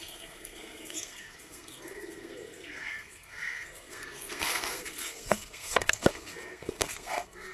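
Domestic pigeons cooing in a flock. Several sharp clicks or claps stand out in the second half.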